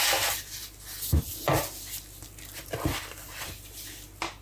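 A utensil scraping whipped cream-cheese cream out of a bowl onto the cake, a short scrape at the start followed by a few light knocks and taps spread out over the next few seconds.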